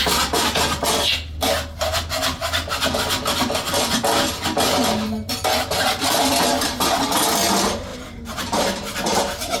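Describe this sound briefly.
Kitchenware scraping and rubbing, with clinks of pots and utensils, coming in uneven spells that are louder at several points.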